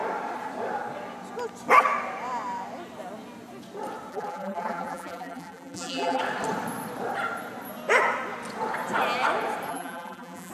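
A dog barking and yipping in sharp, excited bursts, loudest about two seconds in and again near the end, with people's voices around it.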